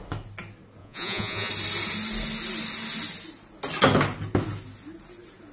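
Water pouring out of a tilted stainless steel electric kettle: a steady splashing hiss for about two and a half seconds, then a couple of knocks as the kettle is handled.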